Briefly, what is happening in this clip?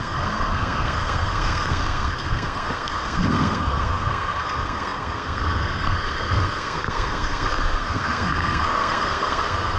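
Rushing whitewater of a high-water creek rapid around a kayak.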